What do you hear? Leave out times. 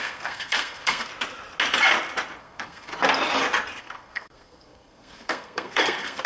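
Plastic grille and trim parts being unclipped and handled: a string of sharp clicks, knocks and short scraping rattles, with brief pauses between.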